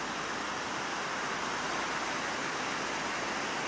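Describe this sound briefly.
Ocean surf breaking and washing ashore.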